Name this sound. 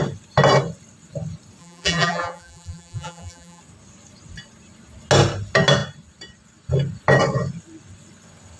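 spatula in wok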